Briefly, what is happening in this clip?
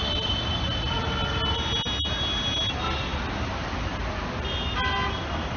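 Heavy, slow-moving city traffic of cars, auto-rickshaws, buses and trucks.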